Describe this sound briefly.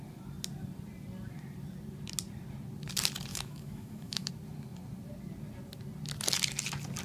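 Packaging being handled: plastic wrap crinkling and cardboard box parts rustling and clicking in short, scattered bursts, over a steady low hum.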